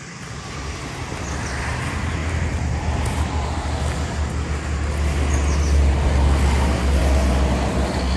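A motor vehicle engine running nearby, a low rumble that grows louder over the first half and then holds steady.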